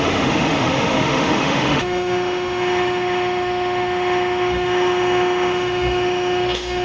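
Budd-built R32 subway car running through the tunnel: a steady rumble of wheels on rail. About two seconds in, a steady hum comes in and holds to the end.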